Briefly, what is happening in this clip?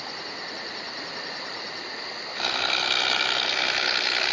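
Simulated engine sound from the scale RC Jeep Wrangler JK Rubicon's onboard sound module, played through a small speaker.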